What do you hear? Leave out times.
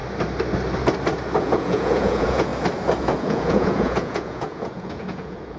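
A PESA-built ČD class 844 diesel multiple unit running past, its engine hum growing louder.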